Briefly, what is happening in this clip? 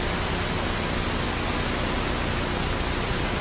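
Steady hiss of a broadcast audio line, even and unchanging, between spoken transmissions.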